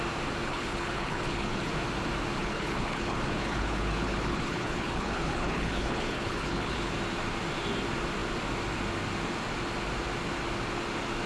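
Steady room noise: an even hiss with a faint constant hum and no distinct events.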